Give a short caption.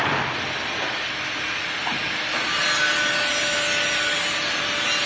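Metal parts of a filling machine's nozzle mount rubbing and scraping as they are fitted by hand, over a steady hiss.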